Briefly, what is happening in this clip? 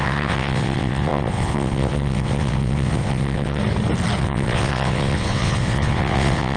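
Compact demolition-derby car's engine running loud, heard from inside the stripped cabin. It revs up and falls back several times, with a few brief knocks.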